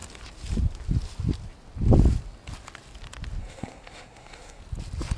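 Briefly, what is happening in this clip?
Footsteps crunching through dry grass and dead twigs on a scrubby woodland floor.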